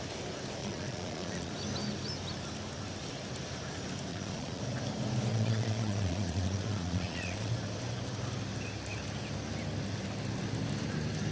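A steady low engine hum, growing louder about halfway through and again near the end, over faint outdoor background noise.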